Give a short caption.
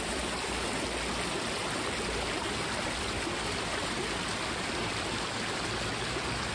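Small waterfall and shallow stream rushing steadily over rocks.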